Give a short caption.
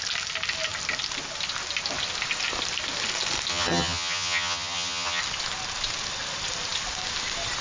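Pork belly deep-frying in a wok of hot oil: a steady sizzle thick with small crackles and pops.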